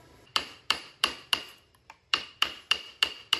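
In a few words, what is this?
mallet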